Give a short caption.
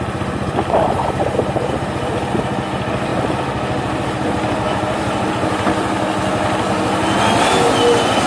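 Rice combine harvester's engine and running gear as it drives along a gravel farm track, a steady machine noise with a thin high whine.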